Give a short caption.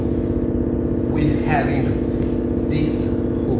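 Short snatches of a man's voice over a steady hum of several low tones.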